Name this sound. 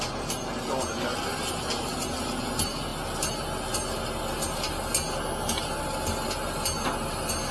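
clicks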